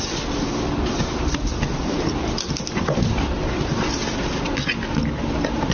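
Cardboard shipping box being opened by hand: flaps scraping and folding, and packing paper rustling and crinkling, with scattered sharp crackles and knocks over a steady low rumble.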